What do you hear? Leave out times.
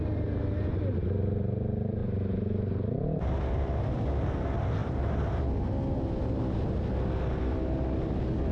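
Kawasaki Ninja ZX-10R's inline-four engine running while riding in traffic, its pitch slowly rising and falling with the throttle, under steady wind rush on the helmet microphone.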